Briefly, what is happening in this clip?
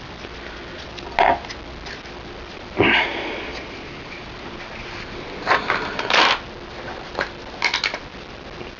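Handling and movement noises.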